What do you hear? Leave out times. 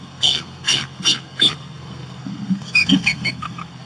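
Bald eagle giving repeated chattering calls.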